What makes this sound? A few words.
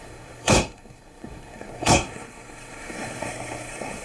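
fidget spinner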